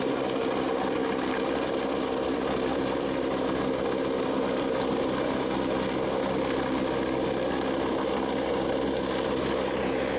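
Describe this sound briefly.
AgustaWestland EH-101 Merlin helicopter hovering, its rotor and turbine engines running steadily.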